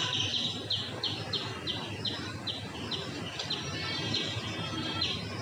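A bird calling faintly: a run of about ten short, high chirps, roughly three a second, then a softer trill.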